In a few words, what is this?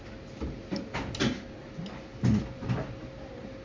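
handling noise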